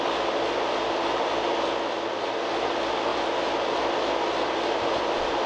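Steady, even rushing background noise with a faint low hum underneath, unchanging throughout and with no distinct events.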